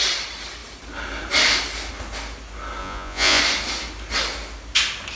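A man's short, sharp breaths, about four of them a second or two apart, taken in effort as he throws strikes in the air; faint.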